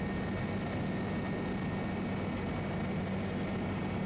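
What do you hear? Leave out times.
Helicopter in flight, heard from inside the cabin: a loud, steady engine and rotor drone with a constant low hum and a thin high whine, unchanging throughout.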